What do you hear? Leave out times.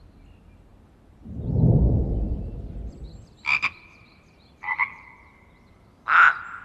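A low whoosh.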